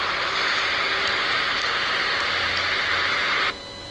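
A steady hiss of background noise that cuts off abruptly near the end, leaving a much quieter background.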